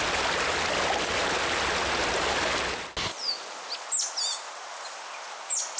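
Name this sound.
stream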